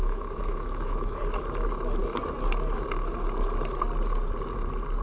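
Mountain bike riding over a dirt singletrack, heard through a bike-mounted camera: a steady rumble of tyres and rattling bike, with a few small scattered clicks.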